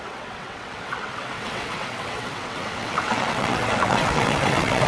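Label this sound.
freight train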